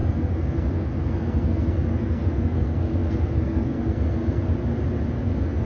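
A boat's engines droning steadily, heard on board: a constant low rumble with a steady hum over it.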